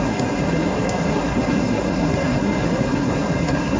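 Steady fan-like hum of a running desktop computer, with a faint constant whine over it, and a few brief faint clicks.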